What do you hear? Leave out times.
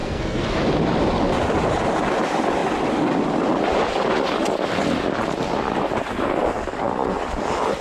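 A snowboard sliding and scraping over chopped-up snow, with wind buffeting the microphone.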